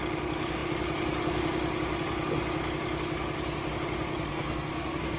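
Semi truck's diesel engine idling steadily, with an even low throb.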